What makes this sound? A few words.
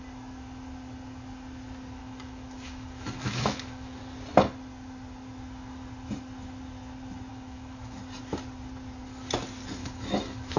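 handling clinks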